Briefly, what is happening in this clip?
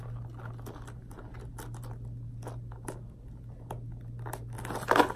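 Hands handling small canvas pouches and their metal clasp hardware: rustling and crinkling with scattered sharp clicks.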